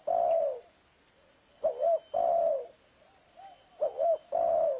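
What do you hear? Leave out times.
Spotted dove (tekukur) cooing.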